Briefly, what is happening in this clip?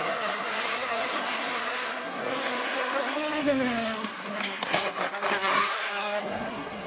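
Hill-climb racing prototype cars' engines at high revs as cars go past.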